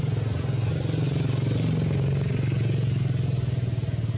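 A motor engine running steadily nearby: a loud, low, even drone with a fast pulsing to it.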